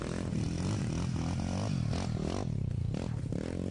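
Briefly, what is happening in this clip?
Dirt-bike engines revving hard as trail motorcycles climb a loose dirt hill, the pitch rising and falling with each twist of the throttle.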